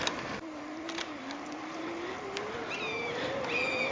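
Repeated short, harsh calls of a large bird of prey, two of them in the second half, part of a squabble between birds. Under them runs a faint steady buzz from about half a second in, slowly rising in pitch.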